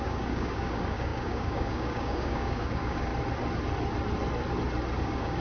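A 2012 Chevrolet Equinox's 2.4 L Ecotec four-cylinder engine idling steadily. Its number 2 coil is wired to a spark tester instead of the plug, so that cylinder is not firing. The coil has failed.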